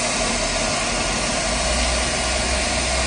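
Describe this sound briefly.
Leister Triac ST hot air gun running steadily, its blower motor, on a rewound burnt-out stator, pushing a steady rush of hot air with a thin whine over it.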